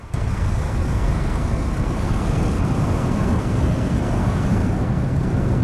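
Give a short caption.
Motorcycle being ridden at speed.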